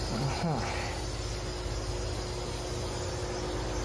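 Steady hiss and hum of water running through a hot-water riser as its valves are cracked open to refill the line, with a short squeaky glide about half a second in.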